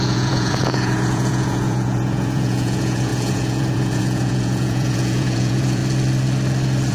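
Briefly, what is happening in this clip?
Sperry New Holland combine harvester running steadily under load while it cuts and threshes rice, a constant engine drone with a deep hum.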